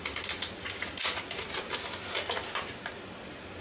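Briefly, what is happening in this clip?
Blue painter's tape being handled and pressed onto a panel, with scattered small crackles and ticks.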